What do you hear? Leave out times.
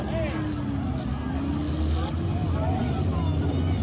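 Engines of small stock-class derby cars revving up and down over and over as the cars push and ram in the arena, with crowd voices throughout.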